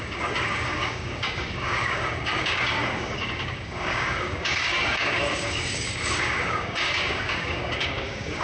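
Gym background noise: a steady low rumble with scattered bursts of clatter-like noise, the loudest one just before the end.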